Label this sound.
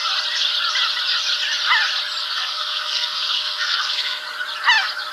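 geese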